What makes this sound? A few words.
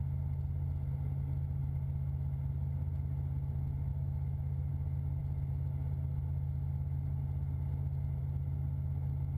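aircraft engine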